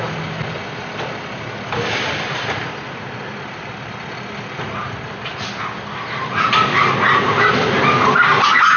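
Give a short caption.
Automated side-loader garbage truck working a polybin at a distance.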